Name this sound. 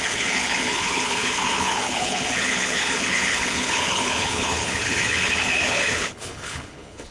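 water tap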